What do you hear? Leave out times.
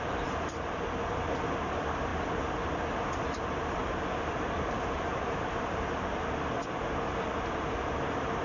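Steady cabin noise of a jet airliner in cruise: an even rush of air and engine noise with a faint steady hum running through it.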